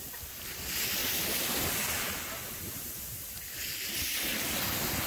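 Small waves breaking and washing up a sandy beach in two swelling surges, about three seconds apart, with wind rumbling on the microphone.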